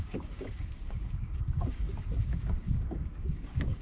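Low rumble of wind on the microphone aboard a fishing boat, with scattered light knocks and taps.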